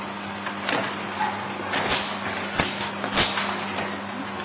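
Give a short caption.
A box gluing machine for corrugated boxes with self-locking bottoms runs with a steady hum, over irregular sharp knocks and slaps as flat corrugated cardboard boxes are handled and moved through it.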